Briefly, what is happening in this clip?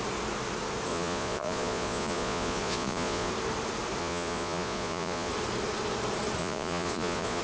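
A mass of honeybees buzzing around an opened hive, a steady hum, with a few short knocks scattered through it.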